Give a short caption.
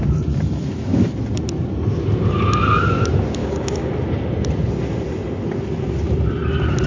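Road and tyre rumble inside the cabin of a Tesla Model 3 being driven.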